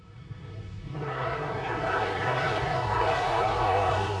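Diesel locomotive air horn sounding one long chord-like blast over the low rumble of the locomotive, the sound fading in at the start. The blast begins about half a second in and stops just before the end.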